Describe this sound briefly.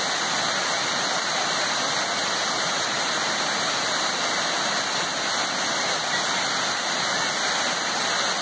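A tall waterfall: a steady, even rush of water pouring down a rock face.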